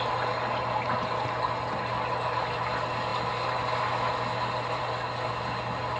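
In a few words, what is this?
machine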